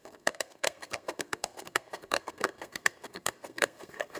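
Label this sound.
handling noise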